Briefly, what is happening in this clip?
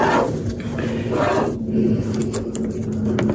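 Small scattered metal clicks and taps as the U-bolt, saddle and nuts of a steel wire-rope clamp are handled and started on the threads in gloved fingers, over a faint steady low hum.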